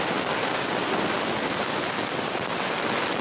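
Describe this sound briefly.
Steady, even background hiss.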